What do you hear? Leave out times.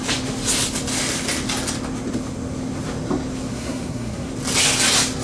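Protective wrapping and packaging on a new iMac being handled: a series of short rustles and scrapes with a few light knocks.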